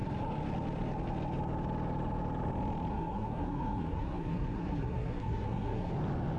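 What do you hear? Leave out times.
Two-stroke Vespa PX scooter engine running at a steady cruise under the rider, with a steady high note over a low rumble.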